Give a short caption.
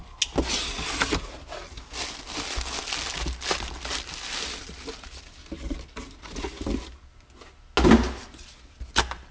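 A cardboard shipping box being cut open and unpacked: tape slit, flaps and an inner cardboard box opened, packaging and a plastic bag rustling, with several sharp knocks of the boxes on the bench.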